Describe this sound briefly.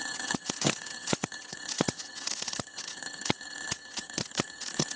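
High-voltage spark gap of an air-cored Don Smith-style resonant step-up coil running with a steady hiss and high buzz, broken by many irregular sharp snaps as sparks jump from a terminal strip to a hand-held probe.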